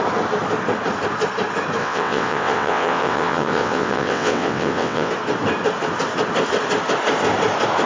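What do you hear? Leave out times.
Essex Terminal 9, an 0-6-0 steam switch engine, working hard as it passes close by.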